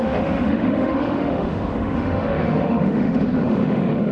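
Loud, steady jet noise from an F/A-18C Hornet's two GE F404 engines as the fighter flies past overhead.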